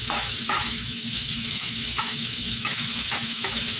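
Sliced onions sizzling in hot oil in a metal frying pan, with a metal spatula scraping across the pan several times as they are stirred.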